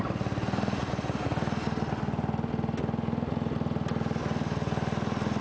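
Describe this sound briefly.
1986 MTD Coast to Coast lawn tractor's 11 hp Briggs & Stratton engine running steadily after a cold start.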